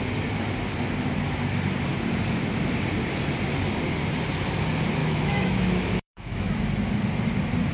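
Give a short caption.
Steady hum of congested city street traffic, with engines of cars, motorcycles, tricycles and a bus running together.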